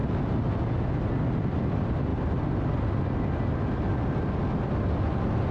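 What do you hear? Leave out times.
Harley-Davidson motorcycle riding along at a steady pace: engine running under a steady rush of wind and road noise.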